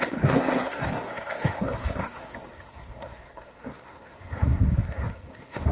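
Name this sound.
water splashing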